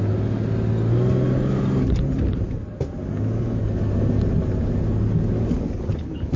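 Nissan GQ Patrol's engine working hard under load as the 4WD climbs a steep rock face, its revs rising and falling. A sharp knock comes about two and a half seconds in, and a short clatter of knocks near the end.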